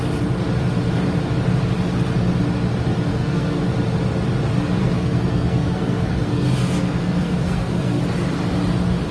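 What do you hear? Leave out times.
Steady machinery drone of a ship's engine room, a low hum holding several pitches, with the hiss of a gas brazing torch as a leak in an air-conditioning compressor is silver-brazed. A few faint ticks.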